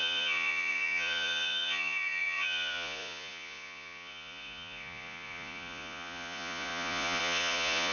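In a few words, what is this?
siren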